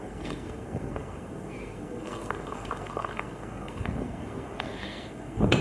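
Water poured from a glass measuring jug into a microwave-safe bowl, a faint trickle and splash. A short knock sounds near the end.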